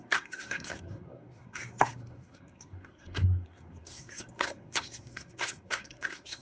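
Hand-shuffling of a worn tarot deck, a quick, irregular run of card clicks and riffling. A soft thump about three and a half seconds in as a card is set down on the cloth.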